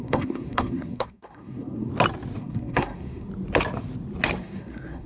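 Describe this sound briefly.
A small tomahawk-style axe chopping into a tree branch.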